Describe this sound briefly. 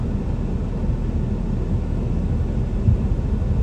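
Steady low rumble of wind on the microphone and idling vehicles, heard from a stopped truck, with a few sharp thumps.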